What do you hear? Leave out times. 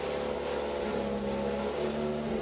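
Scion iQ's engine running at a steady, raised speed, strapped down on a chassis dyno.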